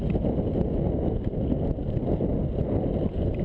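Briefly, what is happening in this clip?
Steady rumble of a mountain bike riding fast down a loose gravel track, tyres on stones and wind buffeting the chest-mounted action camera, with light clicks and rattles from the bike.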